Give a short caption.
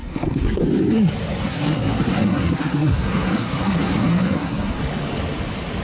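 Sea waves washing over shoreline rocks, with wind buffeting the microphone.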